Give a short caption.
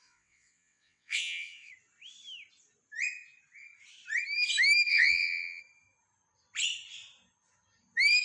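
Parrots calling.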